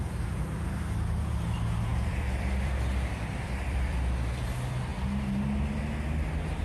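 Road traffic: vehicle engines rumbling low, with tyre hiss swelling and fading as a vehicle passes, loudest around two and a half seconds in.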